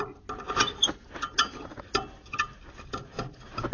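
Irregular small metallic clicks and ticks as the switch mechanism inside the metal housing is handled, with a sharper click near the end.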